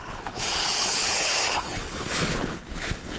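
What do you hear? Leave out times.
Fabric rustling and rubbing as a pillow and a sleeping bag are handled and shifted about, with a few light knocks in between.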